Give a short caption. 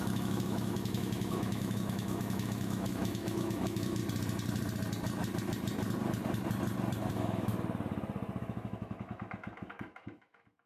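1951 Homelite model DC generator's two-stroke engine running steadily and loud, on a freshly adjusted mixture and running well after 35 years of sitting.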